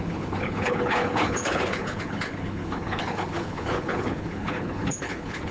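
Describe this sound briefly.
Heavy diesel engine running steadily at idle.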